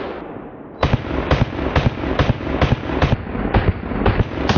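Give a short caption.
AR-style rifle fired rapidly.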